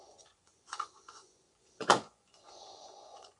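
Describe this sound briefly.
Clicks and knocks from handling the Dyson V7's rubber-mounted motor assembly as it is worked loose from its housing, with faint scraping and rustling between them.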